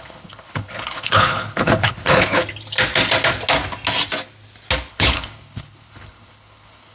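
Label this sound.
dishwasher parts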